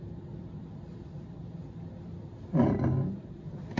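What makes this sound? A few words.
backpack handling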